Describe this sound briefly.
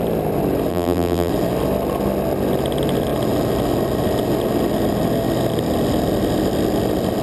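Paramotor engine and propeller running at flight power close to the microphone, the pitch swinging up and back down several times as the throttle is worked.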